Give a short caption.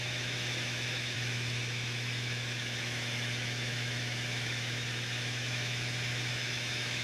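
Extra 300L's six-cylinder Lycoming engine and propeller in flight, heard from inside the cockpit as a loud, steady low drone.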